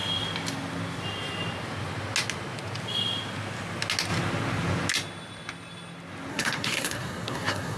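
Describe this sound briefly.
Sharp plastic clicks and taps of a smartphone being taken apart by hand.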